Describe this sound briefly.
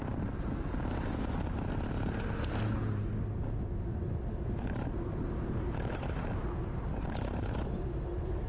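Wind on the microphone and road noise from a bicycle riding along a road: a steady low rush with a faint hum, and scattered short ticks and rattles.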